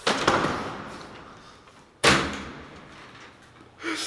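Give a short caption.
Four heavy door slams, each with an echoing tail.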